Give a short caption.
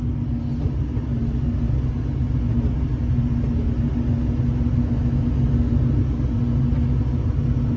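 Doosan 140W-5 wheeled excavator's diesel engine running steadily, heard from the cab.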